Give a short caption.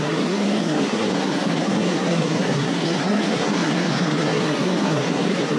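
Steady rushing noise of ocean surf.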